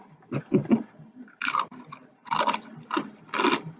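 Crunching and chewing on Kroger spicy chili and lime rolled tortilla chips: a run of short, separate crunches, roughly two a second, with small gaps between.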